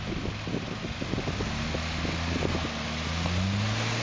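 Four-wheel-drive truck engines running under load, revving higher through the second half, as a truck stuck in mud is pulled out on a tow strap. Short irregular knocks and crackles run through the first half.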